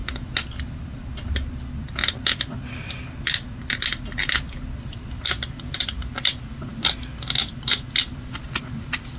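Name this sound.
hobby knife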